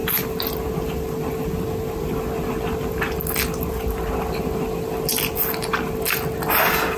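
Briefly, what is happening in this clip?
Close-up eating sounds of a mouthful of Indomie Mi Goreng fried instant noodles being chewed and slurped: scattered short wet mouth sounds.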